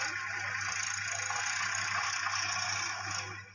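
Small electric motor and gears of a homemade toy tractor running with a steady whir and rattle. The sound drops off sharply about three and a half seconds in.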